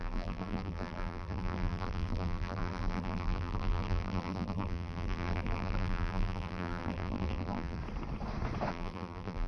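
Trek Remedy 7 full-suspension trail mountain bike ridden over rough dirt trail: continuous tyre and ground noise with many quick rattles and knocks from the bike, and wind on the microphone.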